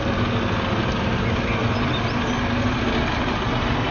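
Diesel engine of a National Express coach running steadily as the coach drives off across a bus yard.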